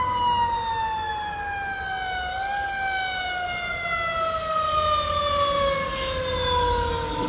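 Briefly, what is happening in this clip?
Fire engine siren winding down in one long falling wail.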